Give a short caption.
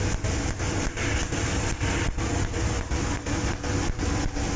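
Fiber laser cutting machine cutting sheet steel: a steady hiss broken by rapid, regular clicks, with a faint steady hum underneath.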